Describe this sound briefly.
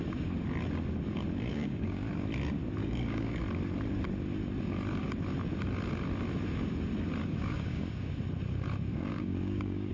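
Race quad (ATV) engine running hard, its pitch rising and falling as the throttle opens and closes.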